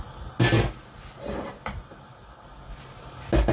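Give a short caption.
Several sharp kitchen knocks and clunks, such as a cupboard door or cookware being handled.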